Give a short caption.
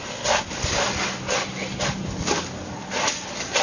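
A long-handled hand tool striking and scraping into soil and roots as a man digs.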